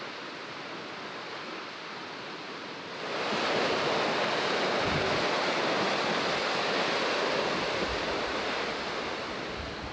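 Steady rush of falling water, like a waterfall, louder from about three seconds in and slowly easing off near the end.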